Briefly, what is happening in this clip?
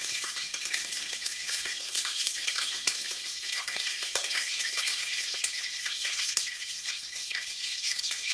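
Raw peanuts frying in oil in a wok, a steady sizzle with constant crackling.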